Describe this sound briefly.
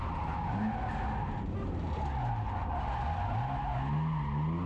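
Race car engine heard from inside the cockpit, running hard at high revs and changing pitch through the gears.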